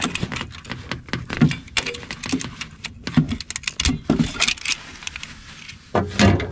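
Fuel hose being worked through the gap between a tractor's engine and frame by hand: irregular clicking, scraping and rustling, with two louder knocks near the end.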